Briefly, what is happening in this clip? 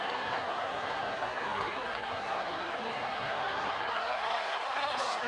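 Arena crowd cheering in three loud surges, with quieter stretches between in which a basketball bounces on the court.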